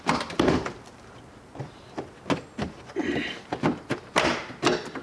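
Ford Flex plastic front bumper cover being pulled away from the fender by hand: an uneven run of sharp plastic clicks and knocks as its retaining clips flex and pop loose, the loudest about four seconds in.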